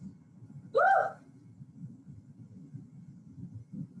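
A single short, high-pitched vocal yelp from a woman about a second in, its pitch rising and falling, over a low steady hum.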